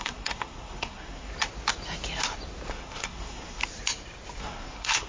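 A series of sharp, irregular clicks and taps close to the microphone, a few a second, with a low rumble of handling or wind near the end.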